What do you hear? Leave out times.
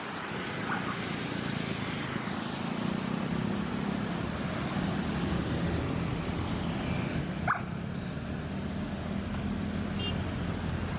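Steady city traffic of cars and motorcycles passing on a wet road: tyres hissing and engines humming.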